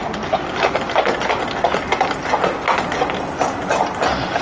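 A metal fork beating thick urad dal batter in a glass bowl: faint, irregular clicks and taps of the fork against the glass, several a second, as the batter is beaten to make it light and puffy.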